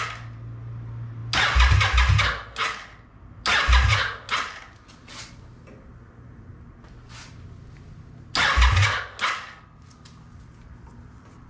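Kawasaki VN750 Vulcan's V-twin being cranked by its electric starter in four short bursts, with low thudding pulses, and not catching. The owner wonders whether the oil is a little too thick for it to turn over properly.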